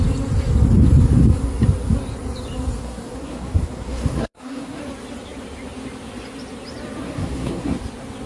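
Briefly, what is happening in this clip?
Honeybees buzzing around their hive boxes, a steady hum throughout.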